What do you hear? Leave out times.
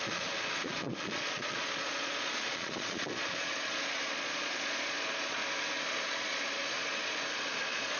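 A CCC Labrie Automizer right-hand side-loader garbage truck running with a steady engine hum.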